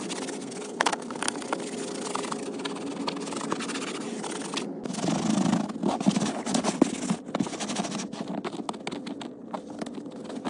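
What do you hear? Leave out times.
Hand wiping a car's plastic door sill, floor mat and leather seat: continuous irregular rubbing and scraping with small clicks, over a steady low hum.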